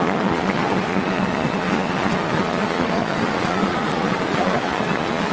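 Large crowd applauding steadily, with cheering voices rising over the clapping: a sustained ovation.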